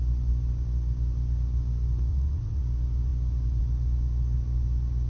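Steady low-pitched hum with no other sound: the background noise of the recording setup.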